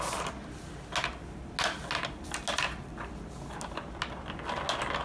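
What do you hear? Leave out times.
Irregular hard plastic clicks and taps as children press the buttons and knobs of a LeapFrog spinning letter wheel toy.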